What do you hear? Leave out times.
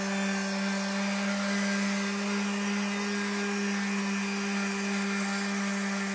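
Electric sander with a 220-grit disc, already up to speed, running with a steady whine as it sands a scratched car wheel rim, smoothing out the lines left by the coarser 150 grit.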